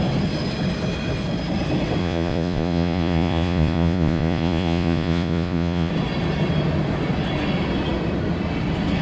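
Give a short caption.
CSX mixed freight train's cars rolling past close by.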